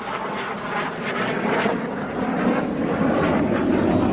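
Jet noise from a Lockheed Martin F-16C fighter in flight: a loud, continuous rushing noise with crackle, growing deeper and fuller in the second half as the jet pulls away.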